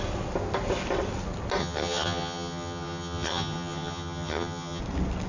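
A steel spatula scrapes and taps against a flat dosa griddle (tawa) as the dosa is loosened and rolled, a handful of sharp scrapes with the loudest about three seconds in. A soft sizzle from the hot griddle runs underneath.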